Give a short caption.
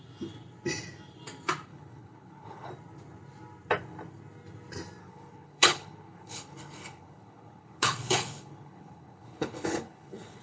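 Scattered light clinks and knocks of kitchenware around a steel pot on a gas stove, a dozen or so in all.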